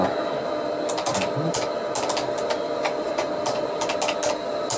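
Keys being typed on a computer keyboard: about a dozen irregular clicks starting about a second in, over a steady background hum.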